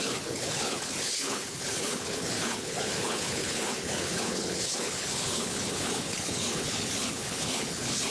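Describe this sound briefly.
Steam train passing, hauled by the three-cylinder A1 Pacific 60163 Tornado.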